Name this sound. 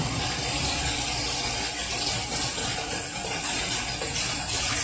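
water tap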